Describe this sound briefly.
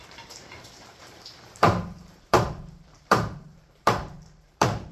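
Hammer driving nails into the wooden framing of a door opening.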